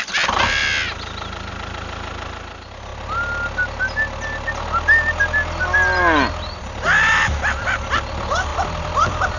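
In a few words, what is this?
tractor engine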